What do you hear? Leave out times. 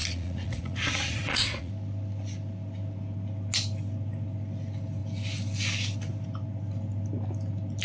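Chewing and soft eating sounds from a mouthful of fried fish wrapped in Arabic bread, with light rustles of tissue paper and a few sharp clicks.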